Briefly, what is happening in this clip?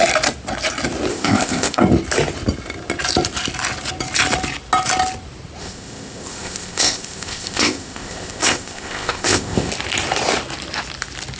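Hands squishing, pressing and stretching a large mass of glossy slime.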